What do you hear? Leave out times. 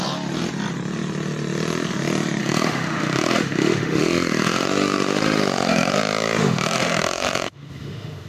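Trail dirt bike engine revving hard on a hill climb, its pitch rising and falling.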